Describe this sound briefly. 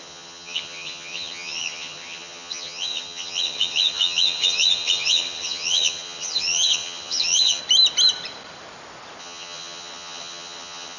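Swallow-tailed kites calling.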